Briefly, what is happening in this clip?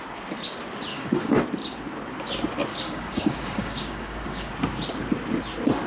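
Three sharp metallic clicks as internal circlips are worked into the grooves of a Honda VFR800 rear hub's bearing bores.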